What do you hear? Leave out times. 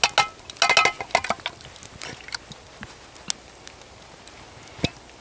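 A plastic spoon scraping and knocking against metal camping pots.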